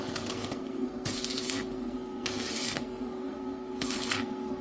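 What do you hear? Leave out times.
Light clinks of steel parts being handled.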